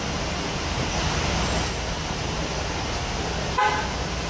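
Steady outdoor street ambience with one short, sharp horn toot about four seconds in.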